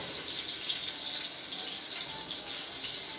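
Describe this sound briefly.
Round eggplant slices shallow-frying in hot oil in a kadai: a steady sizzling hiss.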